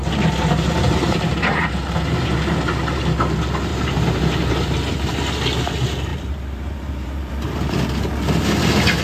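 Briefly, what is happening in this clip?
Mecalac 6MCR wheeled excavator's diesel engine running steadily.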